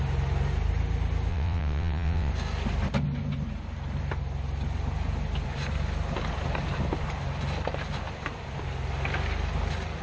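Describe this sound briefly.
A Jeep Wrangler JK's V6 engine runs low and steady under load as the Jeep crawls over creek-bed rocks, heard from beneath the chassis. Scattered knocks and scrapes come from the tyres and underbody on the stones.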